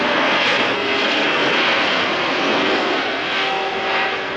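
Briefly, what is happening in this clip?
Boeing 777 freighter's GE90 turbofan engines on final approach.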